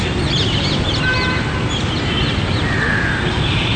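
Small birds chirping in many quick, short calls over a steady low background rumble.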